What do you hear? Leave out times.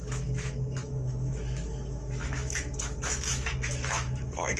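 A steady low hum under many short clicks and knocks, with faint voice-like sounds.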